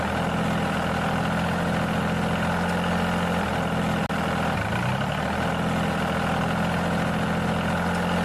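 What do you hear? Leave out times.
A motor running steadily with an even, unchanging hum, with a few brief rising sweeps in its low tones.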